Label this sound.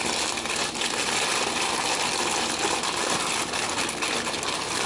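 plastic bag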